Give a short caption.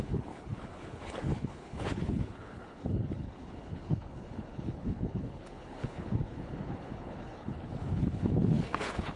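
Wind buffeting the camera microphone outdoors.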